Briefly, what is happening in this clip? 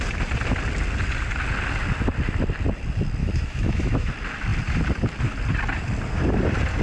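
Wind rushing over the microphone of a mountain bike's on-board camera as it rides fast downhill, with the tyres rumbling over dirt and gravel and short knocks and rattles of the bike over bumps.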